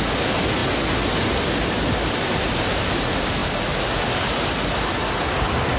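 Hurricane wind blowing hard through trees, heard as a steady, even rushing noise.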